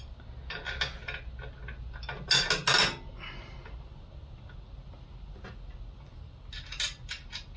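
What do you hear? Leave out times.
Scattered metallic clicks, clinks and light knocks of a mini tiller's handlebar arm and its bolts and washers being handled and fitted.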